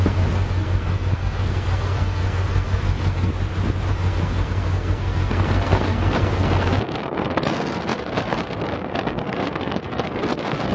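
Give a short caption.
Strong wind buffeting the microphone on the deck of a moving ferry, over the rush of the sea.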